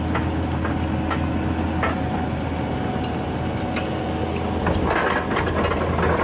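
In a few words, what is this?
track loader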